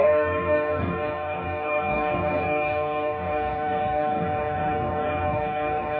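Ship's horn sounding one long, steady blast that starts just under half a second in.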